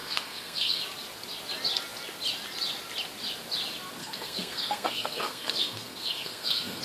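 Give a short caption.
Continuous high-pitched chirping from small animals, a dense, rapidly pulsing chorus.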